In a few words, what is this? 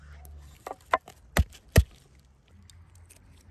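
knife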